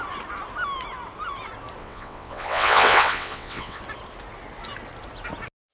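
Birds crying in many short, rising and falling calls over a faint hiss, with a louder swell of rushing noise about two and a half seconds in; the sound cuts off suddenly near the end.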